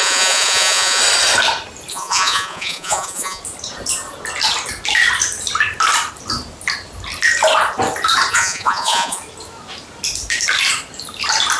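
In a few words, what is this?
bathwater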